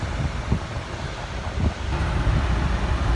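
Low rumbling noise with a few soft knocks, typical of a phone microphone being handled and moved about.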